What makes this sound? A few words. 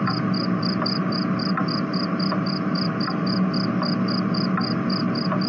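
cricket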